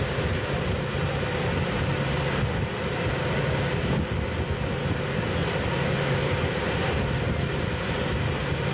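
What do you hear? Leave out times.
Ferry engines running steadily with a low hum, over the rush of the propeller wash churning the water astern.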